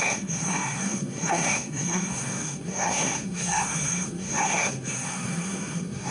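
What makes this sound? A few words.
baby breathing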